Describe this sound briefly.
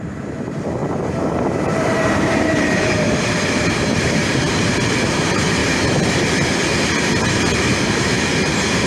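Freight train of tank wagons passing close.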